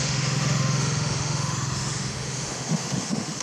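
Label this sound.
vehicle engine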